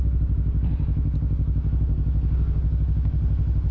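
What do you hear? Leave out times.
Yamaha MT-10's crossplane inline-four idling steadily, a loud, even low engine pulse close to the microphone.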